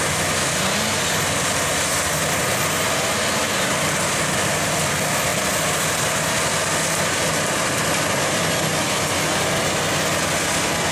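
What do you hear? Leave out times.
New Holland tractor engine running steadily under load while driving an AHWI forestry mulcher through brush and saplings. The mulcher rotor's shredding noise mixes with the engine into one dense, unbroken machine sound.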